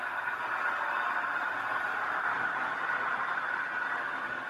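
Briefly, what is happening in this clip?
Märklin HO model trains running on the layout: a steady, unbroken whir of their small electric motors and wheels on the metal track.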